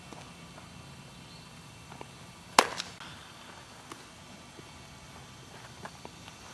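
A single sharp crack of a baseball impact, a little under three seconds in, followed by a few fainter knocks, over a steady low background noise.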